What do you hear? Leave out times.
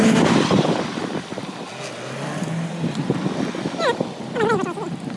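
Wind rushing over the microphone of a phone mounted on a moving bicycle, with road noise and a few louder swells.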